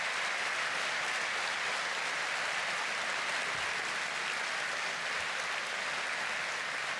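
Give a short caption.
A large audience applauding.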